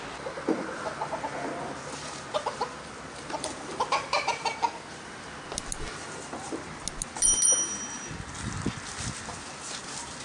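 Domestic hens clucking in short runs of calls. A few sharp clicks, with a brief high ringing tone, come about two-thirds of the way through.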